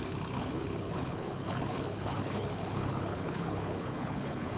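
Small boat's outboard motor running steadily: a continuous low drone.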